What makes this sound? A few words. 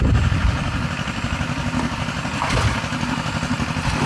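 bucket bailing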